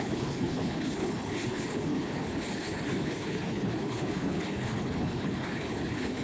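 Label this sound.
freight train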